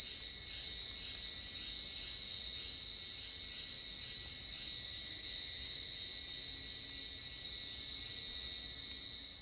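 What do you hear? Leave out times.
Forest insect chorus.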